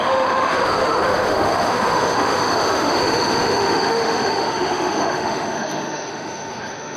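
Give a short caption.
Berlin low-floor articulated tram passing close by on street track, its steel wheels rolling on the rails with a steady high-pitched squeal.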